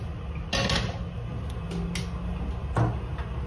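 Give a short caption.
Plastic vacuum packaging of back bacon crinkling and being snipped open with kitchen scissors.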